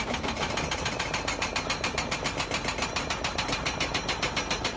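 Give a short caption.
Excavator-mounted Olimpa hydraulic breaker hammering rock, a rapid, even train of hard blows that keeps up without a pause.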